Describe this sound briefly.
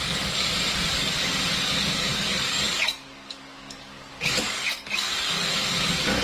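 Cordless drill spinning a bolt while a tool is held against it to cut a slot in the bolt's end: a steady motor whine with grinding.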